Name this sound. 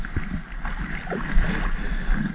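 kayak paddle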